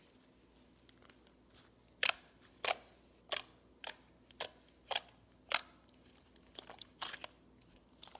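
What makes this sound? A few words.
slime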